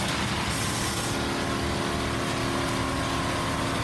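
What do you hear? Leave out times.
Computerized quilting machine stitching a comforter: a steady mechanical hum from its motors and needle head.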